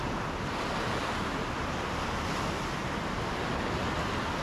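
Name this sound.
ocean waves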